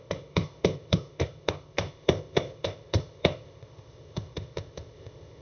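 A hand knocking on a hard surface: about thirteen quick, evenly spaced raps over three and a half seconds, then four fainter taps about a second later.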